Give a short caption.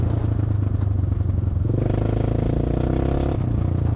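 Small engine of a homemade airplane-bodied car, heard from the driver's seat while driving.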